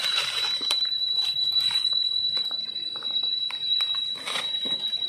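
Light rustling and scattered sharp crackles of dry leaves and twigs being stepped on and moved on the forest floor, over a steady high-pitched whine.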